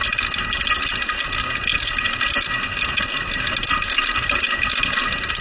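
Heavy rain pattering close to the microphone: a dense, steady crackle of tiny ticks.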